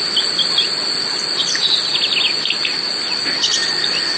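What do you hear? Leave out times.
Baya weavers chattering in bursts of rapid chirps over a steady, high-pitched drone of insects.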